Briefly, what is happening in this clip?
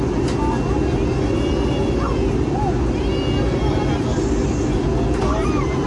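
Steady cabin roar of an Airbus A320neo airliner on descent: engine and airflow noise heard from a window seat beside the engine.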